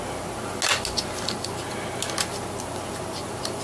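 Small handling clicks from a battery charger and an 18350 lithium-ion battery being fitted into it. One sharp click comes about a second in, followed by a few lighter, scattered ticks.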